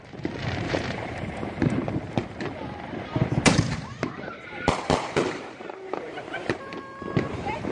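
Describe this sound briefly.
Consumer fireworks going off close by: a string of sharp bangs and crackling.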